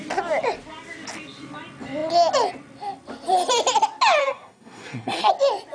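A baby laughing and squealing: a string of short, high calls that sweep up and down in pitch, with brief pauses between them.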